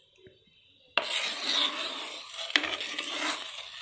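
A spoon stirring thick soup in a pan on the stove, scraping and rubbing against the pan with an occasional click. It starts suddenly about a second in and keeps going.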